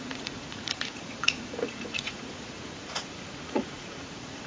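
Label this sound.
nail polish bottle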